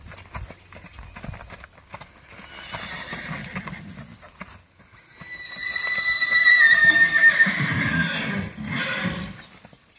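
Hoofbeats of a Rocky Mountain Horse mare being ridden at a gait. From about five and a half seconds in, a horse whinnies loudly for about three seconds, its call sliding slightly down in pitch.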